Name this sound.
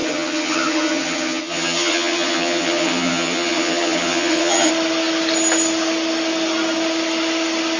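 motor hum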